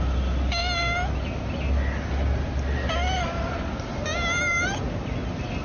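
Kitten meowing three times, short high calls about a second and a half apart, the last one the longest: a kitten calling to an adult cat to play.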